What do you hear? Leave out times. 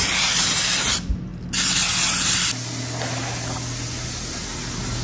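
Aerosol cooking spray hissing into round cake pans.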